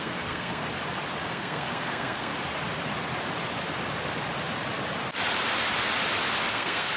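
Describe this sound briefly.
Waterfall rushing over rock ledges.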